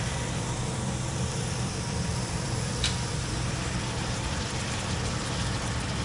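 Steady machinery hum with an even hiss aboard a ship's galley, from the ship's engines and ventilation, over a pan of seafood and vegetables frying; a single short clink about two and a half seconds in.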